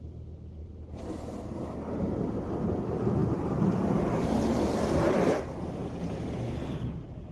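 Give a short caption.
High-pressure water jets from a PDQ LaserWash 360 touchless car wash spraying the car, heard from inside the cabin.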